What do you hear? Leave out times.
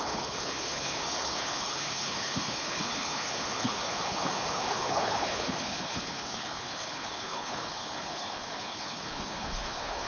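Narrow-gauge side tank steam locomotive No. 823 moving slowly, with a steady hiss of steam blowing from low down at its cylinders and a few sharp metallic knocks.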